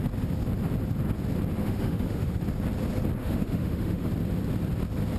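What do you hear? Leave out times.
Motorcycle riding steadily at road speed: loud wind rush buffeting the bike-mounted camera's microphone, mixed with engine and road noise, with a faint steady hum.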